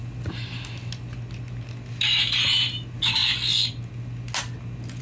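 Hard plastic toy parts being forced together: two short rasping scrapes a couple of seconds in and a sharp click near the end, over a steady low hum.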